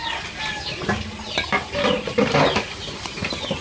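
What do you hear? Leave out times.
A knife cutting chunks off a luffa gourd, the pieces dropping into an aluminium bowl with short knocks.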